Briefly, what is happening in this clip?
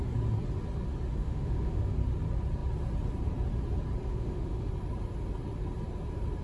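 Low steady rumble heard inside the cabin of a car idling at a standstill, with a faint steady tone over it.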